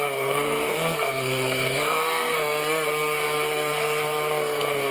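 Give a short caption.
Minimoto's small two-stroke engine at racing speed, heard from on board.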